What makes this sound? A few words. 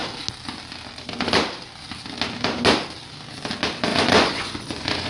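electric arc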